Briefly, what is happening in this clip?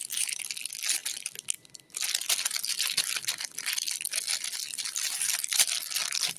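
Clear plastic wrapper crinkling and crackling as it is handled and pulled open.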